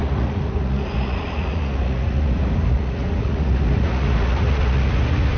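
Steady low vehicle rumble under a haze of road or wind noise.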